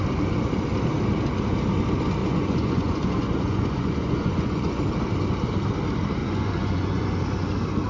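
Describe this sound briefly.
Yanmar AW70V crawler combine harvester running steadily as it cuts and threshes rice, with a constant low engine hum under the machinery noise.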